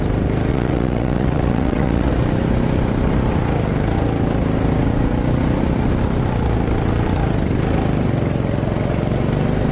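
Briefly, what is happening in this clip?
Go-kart engine heard from the driver's seat, running hard around the track.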